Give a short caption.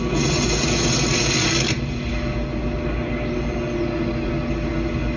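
VCR playing back a videotape.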